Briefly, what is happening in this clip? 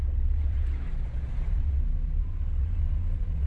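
Pickup truck engine running steadily while the truck sits in shallow water.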